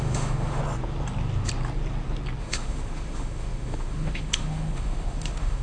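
A person biting and chewing lightly blanched shrimp close to the microphone, with many small, scattered crisp clicks and wet mouth sounds.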